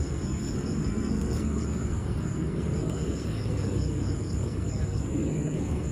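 Insects, likely crickets, chirping in a steady high trill with regular pulses about four times a second, over a low steady rumble.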